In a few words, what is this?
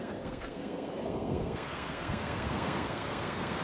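ocean surf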